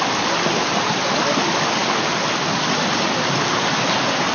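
Steady, even rushing noise of a large indoor pool hall, like running water, with no distinct events.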